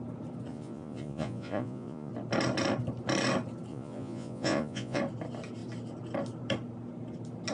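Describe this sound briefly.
Fish fillets being dredged in flour by hand on ceramic plates: scattered knocks, taps and scrapes of fingers and fish against the plates.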